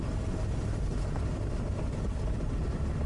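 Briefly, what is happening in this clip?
Motorcycle engine running steadily at cruising speed, with tyre noise from riding on a gravel road.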